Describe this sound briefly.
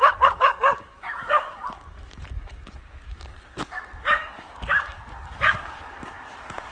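A dog barking.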